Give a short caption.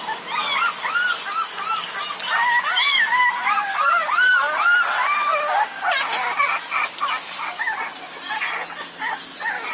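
A hungry young kitten mewing over and over while being bottle-fed milk: a run of short, high cries.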